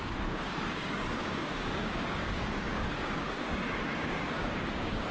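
Steady wash of sea surf on a sandy beach, mixed with wind on the microphone.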